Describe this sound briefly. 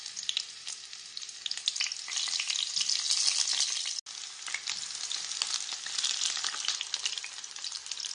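Sliced eggplant frying in hot oil in a stainless steel pan.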